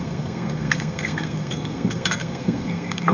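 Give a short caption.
Scattered light metallic clicks and clinks of small clock-movement parts, such as a geared mainspring barrel, being handled and set down on a wooden table.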